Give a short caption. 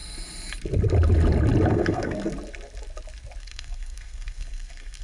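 Water moving and sloshing around an underwater camera held just below the surface.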